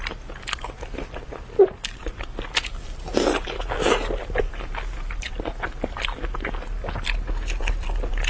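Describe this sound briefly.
Close-miked eating sounds: biting into and chewing a crispy, crumb-coated fried piece of food, with sharp crunches and crackles at irregular intervals.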